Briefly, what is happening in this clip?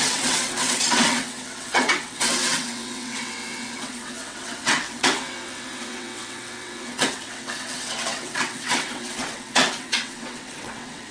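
Centrifugal juicer motor running with a steady hum while produce is pushed down the feed chute.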